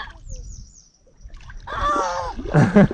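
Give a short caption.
Water splashing, mixed with short vocal exclamations from people at the water's edge.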